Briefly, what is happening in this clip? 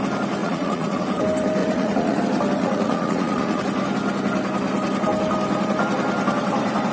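The T-25 tractor's two-cylinder air-cooled diesel runs steadily under load as it pulls a cultivator through the field, a fast, even clatter.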